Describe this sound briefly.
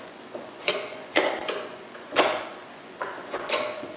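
Metal wrench clicking against a brass air-hose connector as it is fitted and turned to tighten the connection on the hose reel.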